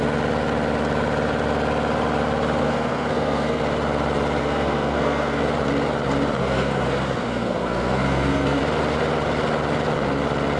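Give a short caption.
GAZ-66 army truck's engine working under load as the truck pushes through deep snow.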